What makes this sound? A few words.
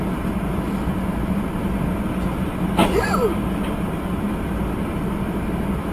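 car crash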